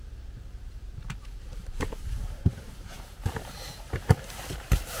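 Hiker's boots and trekking pole on a rocky, gravelly path, one step every half second or so from about two seconds in, getting louder as he approaches. A low wind rumble lies underneath.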